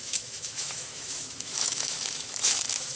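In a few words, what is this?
footsteps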